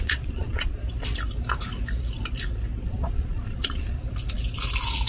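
A person chewing food, with small crackly clicks throughout, then a louder crunch near the end when biting into a homemade fried onion ring.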